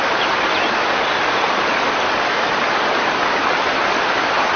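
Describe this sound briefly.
Mountain creek flowing, a steady, even rush of running water.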